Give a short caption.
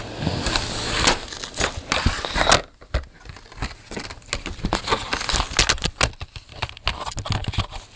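Close handling noise: paper and fabric rustling and crinkling against the microphone, with many scattered sharp clicks and taps.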